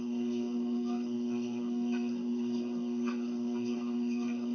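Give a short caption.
Electric treadmill running at a steady speed: a constant low hum from its motor, with faint, irregular footfalls on the moving belt.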